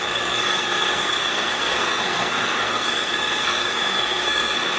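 Benchtop drill press running with a steady whine as a countersink breaks the edges of drilled holes in a UHMW plastic block.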